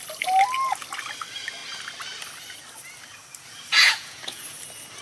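Water running and dripping off a wet baby macaque as it climbs out of a concrete water tank, with a short squeak that rises then falls about half a second in. A short, sharp noise about four seconds in is the loudest moment.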